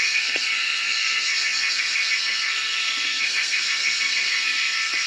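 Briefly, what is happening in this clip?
Forest insect chorus: a steady, high, shrill buzz with a fine pulsing texture.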